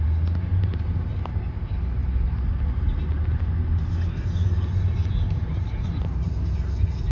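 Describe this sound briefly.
Road and engine noise heard inside a moving car's cabin: a steady low rumble.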